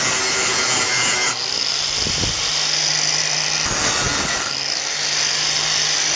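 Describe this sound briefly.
Electric angle grinder with a thin cutting disc cutting into steel, a loud, harsh, continuous grinding noise. Several times the cut eases for a moment as the disc comes off the metal, and the motor's steady running hum shows through.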